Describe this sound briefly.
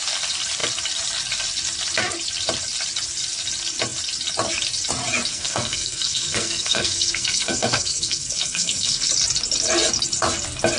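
Chopped garlic sizzling in hot oil in a metal wok, with a metal ladle scraping and clinking against the pan as it is stirred.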